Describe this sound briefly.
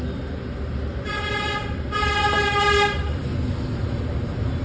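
Steady low traffic rumble.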